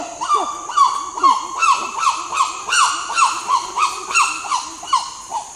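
Chimpanzee calling: a rapid rhythmic series of short hoots, each dropping in pitch, about three a second, growing fainter and stopping near the end.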